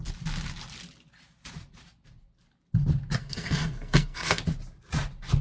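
Clear plastic bag around a jersey crinkling and rustling as it is handled, then from about two and a half seconds in, cardboard boxes being shifted and set down with rustling and soft knocks.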